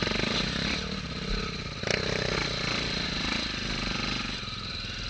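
Single-cylinder four-stroke trail motorcycle engines, Honda XR250 Tornado–based, running steadily as the bikes climb a grassy slope, with a sharp knock about two seconds in.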